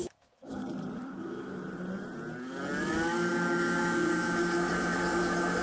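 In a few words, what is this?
belt grinder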